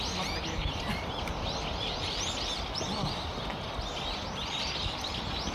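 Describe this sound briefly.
Many small birds chirping continuously in quick overlapping calls, over a steady low background rumble.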